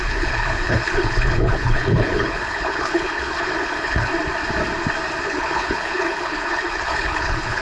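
Underwater sound picked up by a camera submerged in a pool during an underwater hockey game: a steady muffled rush of water, with a few low thumps about one and a half seconds in and scattered faint clicks.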